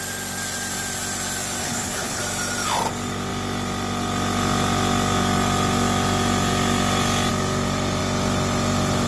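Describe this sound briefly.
A few short whirring bursts from a cordless ratchet driving fasteners on the engine top, with quiet between them.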